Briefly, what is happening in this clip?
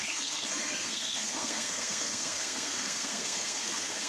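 Stream water rushing steadily over rocks.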